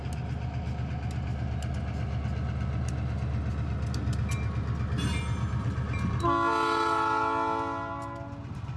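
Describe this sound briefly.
Two EMD GP15-1 diesel locomotives running past, the low engine rumble growing louder as they approach, with scattered clicks from the wheels on the rail.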